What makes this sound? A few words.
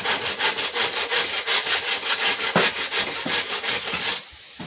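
hand saw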